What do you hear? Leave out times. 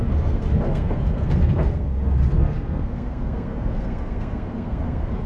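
Cabin noise inside a Greater Anglia Class 720 electric multiple unit under way: a steady low rumble of the train running on the track, with scattered clicks and rattles and a faint whine that glides slowly up in pitch.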